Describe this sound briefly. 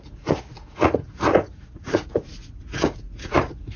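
Kitchen knife slicing bell pepper and onion on a plastic cutting board.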